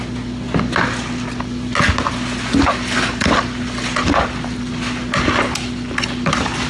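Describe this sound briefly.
Metal spoon and chopsticks tossing salad in a plastic mixing bowl.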